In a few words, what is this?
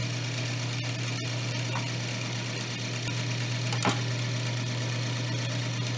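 record changer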